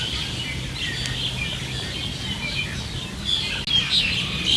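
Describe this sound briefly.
A flock of birds chirping and calling together in a tree, a dense, continuous chatter of many overlapping calls.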